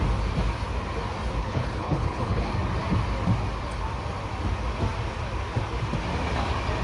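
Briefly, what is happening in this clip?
Indian Railways passenger coach running on the track, heard from its open doorway: a steady rumble of wheels and coach, with a few sharp clicks as the wheels cross rail joints.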